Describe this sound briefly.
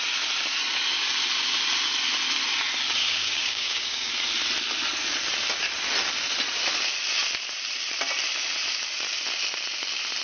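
Chopped onions and chillies, later with shrimp, sizzling in hot oil in a metal wok and stirred with a spatula.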